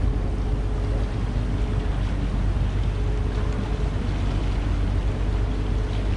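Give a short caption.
Paddle steamer under way: a steady low rumble with water rushing past the bow and a faint steady hum.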